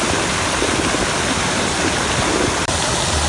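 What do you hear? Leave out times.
Large fountain jets spraying up and splashing back down into a reflecting pool: a steady rush of falling water.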